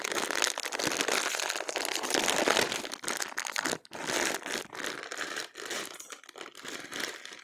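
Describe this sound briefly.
Plastic instant-noodle packaging crinkling and tearing as it is handled and opened.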